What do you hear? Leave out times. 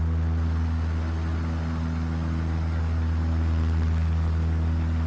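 Goodyear airship's engine and propeller heard from inside the gondola in flight: a steady low drone that holds one pitch.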